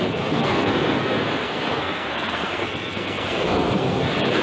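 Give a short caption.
Sea waves breaking and washing over a boulder shore close by.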